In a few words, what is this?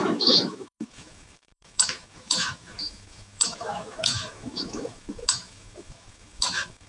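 clicks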